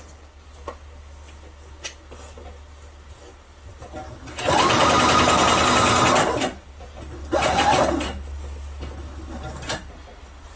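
Pfaff expression 3.5 sewing machine stitching in short runs: a fast burst of stitching about four seconds in lasting about two seconds, then a shorter run about three seconds later. It is sewing a narrow topstitch 2 mm from the fabric edge. A steady low hum runs underneath, with small clicks of fabric being handled before the stitching starts.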